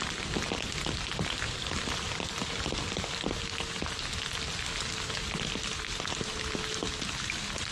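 Rain falling into a shallow puddle: a steady light patter with separate drops plinking into the water a few times a second.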